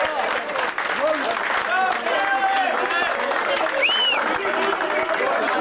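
A group of people clapping and applauding, with several men's voices talking and calling out over the clapping.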